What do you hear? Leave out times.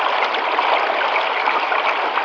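Small shallow stream flowing over rocks: a steady, even rush of running water.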